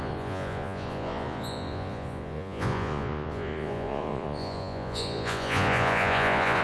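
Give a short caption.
Basketball bouncing on a hardwood gym floor and sneakers squeaking, with players and spectators shouting in the hall.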